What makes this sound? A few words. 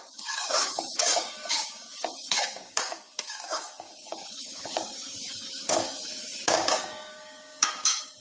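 spatula stirring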